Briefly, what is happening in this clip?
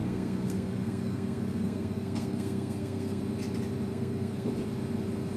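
Train running along the track, heard from inside the driver's cab: a steady low drone with a few held hum tones and occasional faint ticks.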